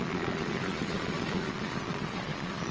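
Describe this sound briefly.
YDM4 diesel-electric locomotive's engine running steadily under power, heard close up from beside the cab, with rushing wind and rail noise from the moving train.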